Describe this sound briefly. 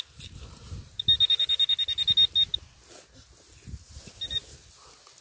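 Handheld Garrett pinpointer beeping: two short beeps.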